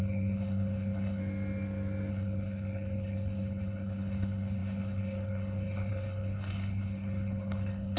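A steady low hum runs under everything. Near the end, the chrome handlebar bell of a Zündapp R50 scooter is rung once with the thumb: a sudden, loud, bright ring whose high tones hang on briefly.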